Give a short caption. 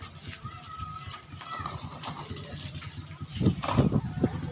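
Hard plastic wheels of a toddler's ride-on toy car rattling as it rolls over a concrete street.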